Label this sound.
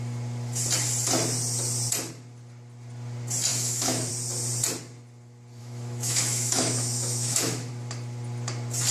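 cookie depositor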